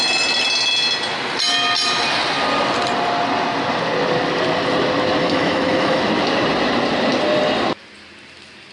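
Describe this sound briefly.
A tram running on street track.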